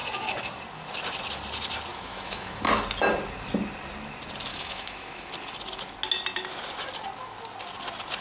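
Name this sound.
power tool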